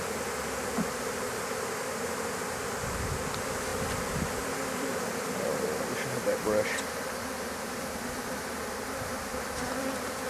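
A large swarm of honeybees buzzing steadily in an open hive box just after being shaken in. The hum swells briefly a few times about two-thirds of the way through.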